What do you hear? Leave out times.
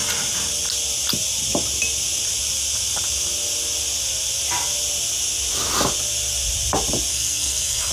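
Steady high-pitched hiss.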